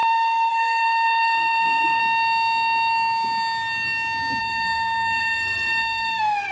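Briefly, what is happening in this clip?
Lock-and-dam warning siren.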